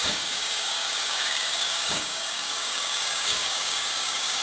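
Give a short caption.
Steam locomotive No. 5239, a GWR 2-8-0 tank engine, approaching slowly and passing with a loud, steady hiss of steam.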